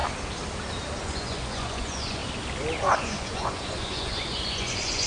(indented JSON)
{
  "title": "Alanta, Lithuania, manor's park soundscape",
  "date": "2012-06-13 14:35:00",
  "description": "soundscape of Alanta's manor park: frogs, birds, people....",
  "latitude": "55.35",
  "longitude": "25.32",
  "altitude": "121",
  "timezone": "Europe/Vilnius"
}